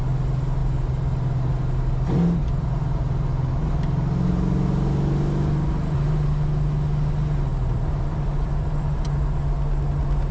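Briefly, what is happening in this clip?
Holden Commodore's engine running as the car is driven on the road, a steady low drone that rises in pitch briefly several times as the throttle is opened and eased. The engine is being run in.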